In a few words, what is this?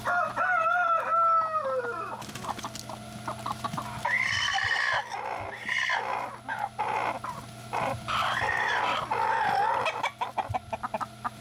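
rooster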